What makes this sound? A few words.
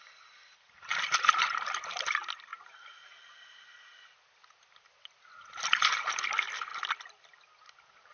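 water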